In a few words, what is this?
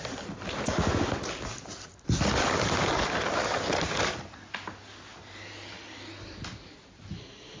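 rustling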